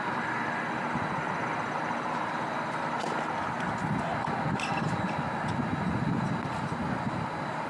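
Tennis ball struck by a racket: one sharp, loud pop a little over three seconds in, followed about a second later by a fainter hit from the far end of the court. Shoe scuffs on the hard court follow during the rally, over a steady background hum.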